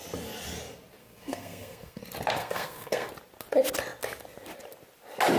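Close handling noises: rustling with a series of short knocks and clatters, the loudest about five and a half seconds in.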